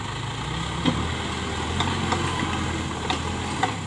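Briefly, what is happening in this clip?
Case 580K backhoe loader's diesel engine running and revving up and down repeatedly as the machine moves and pushes soil with its front bucket. Sharp metallic clanks come a few times.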